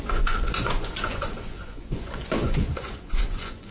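Irregular light plastic clicks and knocks, about seven, from a heating receiver's plastic cover being prised open and handled on a worktop.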